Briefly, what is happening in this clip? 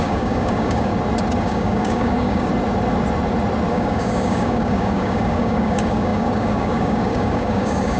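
Steady hum of a car idling, heard inside the cabin, with a few faint clicks and three short high buzzes.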